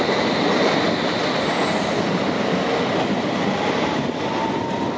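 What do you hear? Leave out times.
London Underground S Stock train pulling out of the platform.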